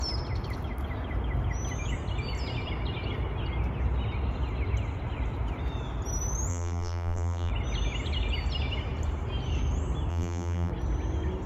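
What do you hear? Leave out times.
Songbirds singing.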